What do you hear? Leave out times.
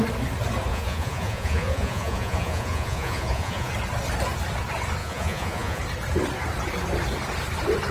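Hot-spring source water pouring steadily from a spout into a stone bathtub, a continuous splashing trickle of free-flowing (kakenagashi) spring water.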